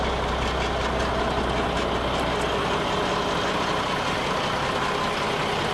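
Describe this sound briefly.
Renault Midliner M150 fire truck's diesel engine idling steadily.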